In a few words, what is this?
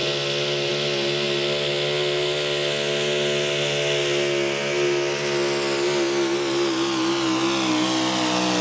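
truck engine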